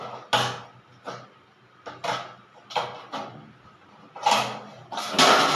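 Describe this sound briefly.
Tin snips cutting thin pre-painted sheet-metal flashing: a series of about ten short cuts, irregularly spaced, with the thin sheet being handled and bent between them.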